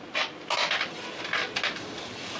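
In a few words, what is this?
book pages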